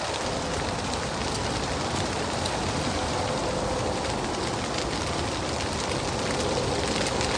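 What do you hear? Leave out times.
Light rain pattering steadily on the fabric roof and walls of a pop-up hunting ground blind, many small drop ticks over a soft hiss.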